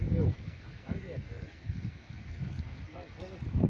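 Short bursts of a person's voice over steady wind rumble on the microphone.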